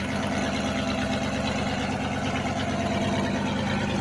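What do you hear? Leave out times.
Engines of modified off-road 4x4s crawling over rocks, running under load with the revs varying.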